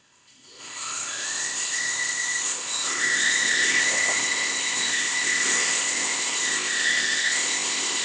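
Vax Blade 4 cordless stick vacuum switched on: about half a second in, its motor spins up in a rising whine and settles into a steady high whine with the hiss of airflow as the floor head is pushed over carpet. Its filter is still clogged.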